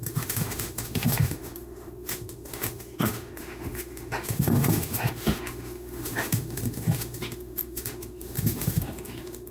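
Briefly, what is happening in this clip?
Two small dogs play-fighting: scuffling and short bursts of dog vocalising, with claws clicking on the hard floor.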